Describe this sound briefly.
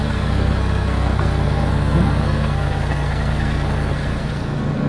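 Mitsubishi eK Sport's three-cylinder engine idling steadily with the air conditioning switched on.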